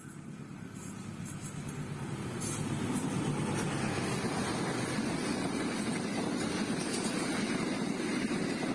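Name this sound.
train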